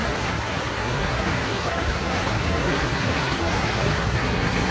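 Steady rushing of wind and water around a motor yacht under way, with no distinct engine note or other events.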